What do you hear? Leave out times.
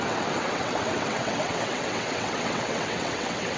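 Stream water rushing over rock slabs and a small waterfall, a steady hiss of flowing water.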